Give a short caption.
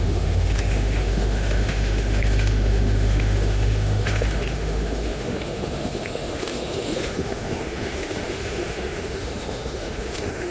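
River water flowing and trickling steadily, with water pouring over a small fall into the stream.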